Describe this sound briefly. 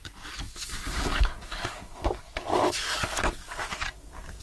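A page of a large hardcover picture book being turned by hand.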